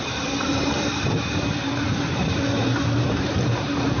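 Riding noise on an e-bike: a continuous low rumble of wind and road, with a steady low hum that comes and goes, and a single knock about a second in.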